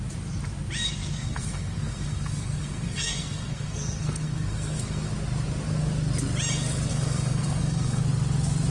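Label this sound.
animal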